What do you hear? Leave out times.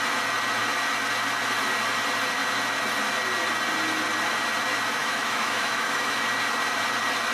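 Steady machine hiss with a thin, even high whine and a low hum under it, unchanging in level.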